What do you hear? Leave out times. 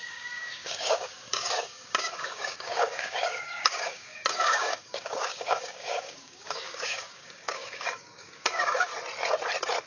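A flat metal spatula scrapes and stirs fried potatoes through sizzling spice paste in an aluminium karai.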